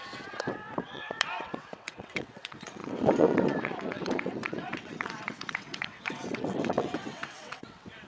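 Baseball players and spectators shouting and calling out during a play, with scattered short clicks and knocks. The voices swell about three seconds in and again near the end.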